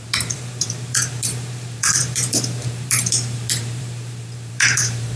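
Computer keyboard keystrokes clicking irregularly as a name is typed, with a short pause near the end, over a faint steady low hum.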